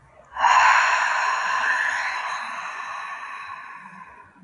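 A long ocean-breath (ujjayi) exhale: a breathy hiss through a narrowed throat. It starts about half a second in and slowly fades away over some four seconds.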